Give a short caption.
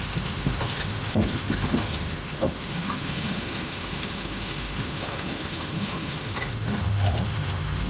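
Pork ribs frying in hot oil in a wok.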